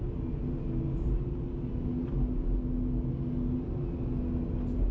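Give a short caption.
Volvo 235EL excavator's diesel engine and hydraulics running under load, heard from inside the cab, with a steady whine that wavers in pitch as the boom and bucket are worked. A few sharp knocks of rock come through now and then.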